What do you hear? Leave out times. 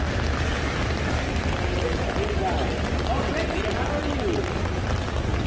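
Rain falling on a wet city street, with a steady low rumble of traffic and indistinct voices of passers-by. A single sharp knock sounds late on.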